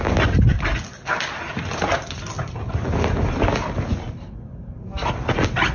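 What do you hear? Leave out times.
Staffordshire Bull Terrier wriggling and rubbing itself on a rug and bedding in excited greeting, rustling and scratching in three bursts.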